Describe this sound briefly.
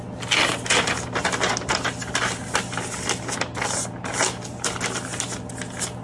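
Sheets of paper rustling, flapping and tapping on a desk as they are sorted, in quick irregular rustles, over a steady low hum.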